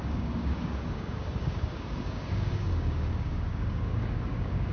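Kenworth T880 tow truck's diesel engine running with a low rumble that grows louder about two and a half seconds in.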